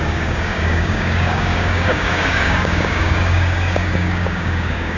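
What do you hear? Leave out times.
A motor vehicle passing by.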